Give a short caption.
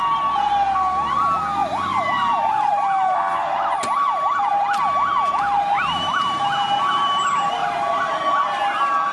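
Several emergency-vehicle sirens sounding at once: a two-tone siren switching back and forth between two pitches, overlapped by fast up-and-down yelping sirens and slower rising and falling wails.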